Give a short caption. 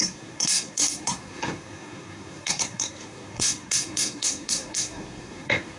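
Homemade stun gun's nail electrodes snapping with high-voltage sparks as scissors are held to them.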